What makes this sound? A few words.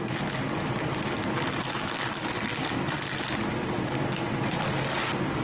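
plastic bag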